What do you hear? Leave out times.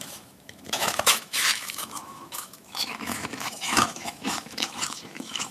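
Biting, crunching and chewing of a large meringue cookie, its dry shell crackling as it is gnawed.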